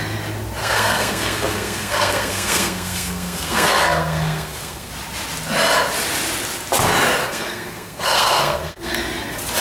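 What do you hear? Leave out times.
A woman breathing hard from exertion.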